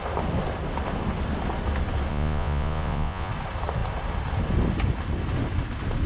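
Wind buffeting the camera's microphone: a steady low rumble with a few small crackles scattered through it.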